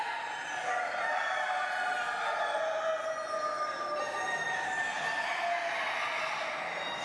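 Many roosters crowing at once, their long calls overlapping into a continuous din, with hens clucking among them.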